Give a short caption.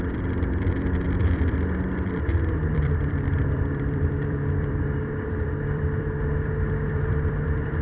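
Ford Escort XR3i's 1.8-litre 16-valve four-cylinder engine heard from inside the cabin under hard acceleration.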